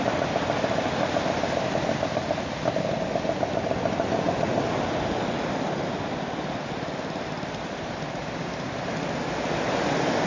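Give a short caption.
Waves washing onto a beach.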